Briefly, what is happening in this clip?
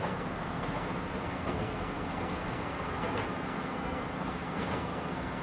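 Diesel railcar running along the line, heard from inside, with a steady engine drone over rumbling wheel noise and a few faint, irregular clicks.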